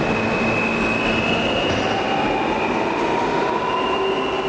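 New York City subway train running through the station, its steel wheels squealing on the rail with steady high-pitched tones over a loud rumble, and a lower tone slowly rising in pitch partway through.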